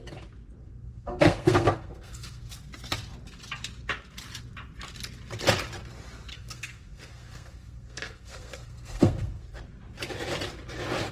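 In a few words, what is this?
air chisel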